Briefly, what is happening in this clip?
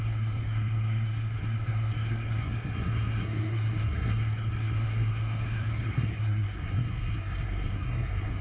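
Tecnam P92 light aircraft's piston engine and propeller running steadily in flight, a loud, even drone heard inside the cockpit.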